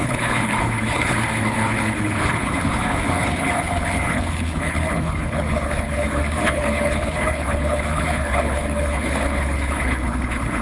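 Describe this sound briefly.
Volkswagen Beetle autocross car's engine heard from inside the cabin, its pitch rising and falling again and again as the driver accelerates and lifts.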